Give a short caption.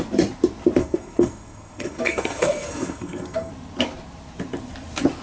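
Small irregular metallic clicks and taps of pliers working at the carburetor linkage of a Honda VFR400R, getting at a thin cotter pin.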